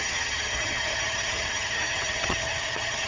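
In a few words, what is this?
air pump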